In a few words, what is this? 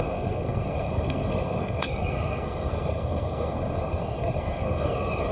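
woodland ambience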